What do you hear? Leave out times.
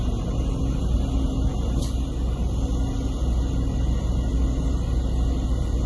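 Heavy diesel machinery engines running steadily at a constant pace, a continuous low drone with no change in speed.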